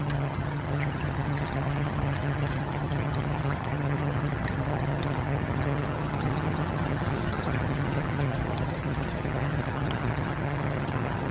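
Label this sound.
barge engine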